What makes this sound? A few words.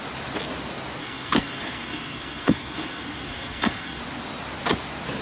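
spade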